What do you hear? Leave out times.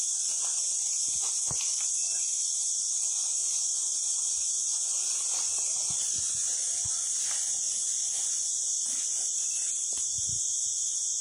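Steady, high-pitched insect chorus shrilling without a break, with a few faint clicks underneath.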